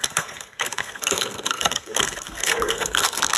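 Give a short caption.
Plastic and cardboard toy packaging crinkling and crackling as it is handled and torn open, with many sharp crackles close to the microphone.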